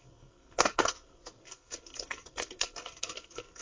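Computer keyboard typing: a run of quick, irregular key clicks starting about a second in.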